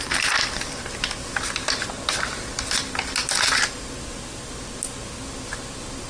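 Light clicks, taps and rustling of paper and stickers being handled on a craft table. The sounds are loudest about half a second in and again around three and a half seconds in, with one last small tick a little later.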